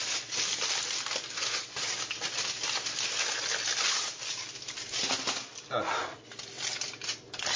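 Aluminium kitchen foil crinkling as it is handled and pressed down over the top of a paper cup, with a brief lull about six seconds in.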